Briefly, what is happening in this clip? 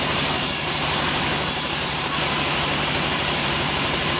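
Large sawmill bandsaw running steadily while its blade cuts lengthwise through a teak log that is pushed along the table. The level stays even, with no breaks.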